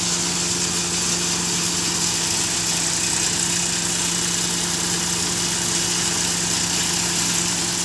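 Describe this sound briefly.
Tractor engine running steadily, driving a Gautam threshing machine whose drum and blower run with it: a constant hum under a steady rush of noise.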